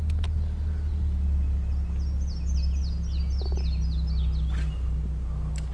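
A songbird sings a quick run of about ten high, down-slurred notes over a low steady rumble, with a few faint clicks.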